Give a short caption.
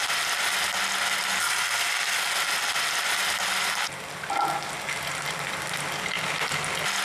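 Chopped garlic, green chillies and curry leaves sizzling in hot oil in a nonstick pan, stirred with a wooden spatula that clicks against the pan.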